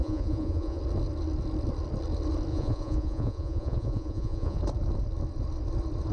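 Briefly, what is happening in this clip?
Steady wind rush and tyre-on-road noise picked up by a bicycle-mounted camera while riding at speed, with a few brief sharp knocks.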